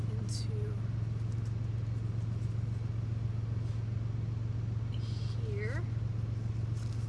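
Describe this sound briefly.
A steady low hum throughout, with light rustling of paper and fabric being handled.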